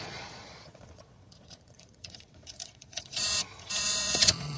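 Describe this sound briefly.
Car keys jangling as the key is fitted into the steering-column ignition.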